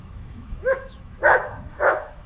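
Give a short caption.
German Shepherd dog giving a few short whining yips.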